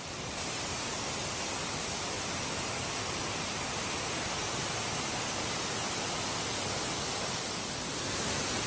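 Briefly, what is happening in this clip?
Dingmans Falls, a 130-foot waterfall, rushing steadily.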